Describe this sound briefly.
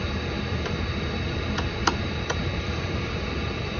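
A few scattered light taps and clicks of a stylus on a pen-tablet computer's screen during handwriting.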